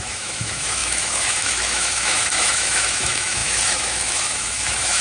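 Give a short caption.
Sliced onions, curry leaves and ginger, garlic and green-chilli paste sizzling in oil in an enamelled pot, stirred with a silicone spatula.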